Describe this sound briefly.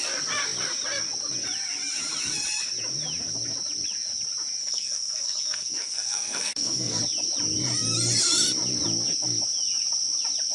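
Domestic chickens clucking.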